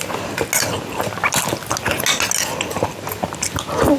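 Two people eating with spoons, sipping sambar from bowls: soft sips, chewing and mouth smacks, punctuated by a dozen or so short sharp clicks.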